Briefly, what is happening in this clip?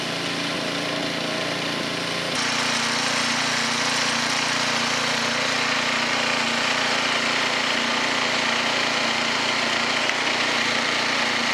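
Portable motorized winch powered by an 8 HP ex-snowblower engine running steadily as it winds in its steel cable, dragging a log.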